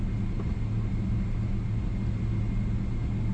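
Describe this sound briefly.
Steady low rumble inside the cabin of a Boeing 777-300ER taxiing, its GE90-115B turbofans running with a faint steady high whine over the rumble.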